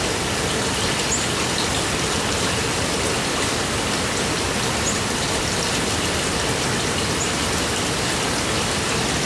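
Steady, even background hiss with no change in level, dotted with a few faint, scattered high ticks.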